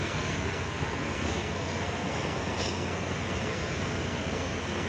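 Loud, steady machinery noise of a ship's engine room: a continuous rumble and hiss with a low, even hum underneath.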